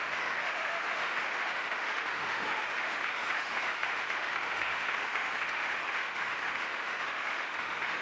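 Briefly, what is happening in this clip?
A large audience applauding, steady and sustained throughout.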